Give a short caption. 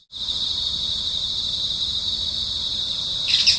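Steady high-pitched insect drone.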